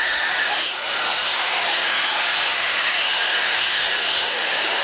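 Two-stroke Parilla kart engines at high revs as a pair of karts race past together, several engine notes overlapping in a steady buzzing whine.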